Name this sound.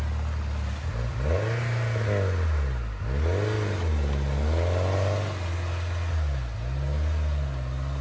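car engine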